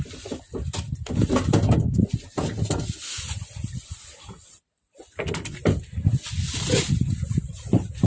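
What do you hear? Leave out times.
Irregular knocks and thumps of freshly caught tuna flapping in a plastic bucket and against a wooden boat, over a steady rush of wind and sea.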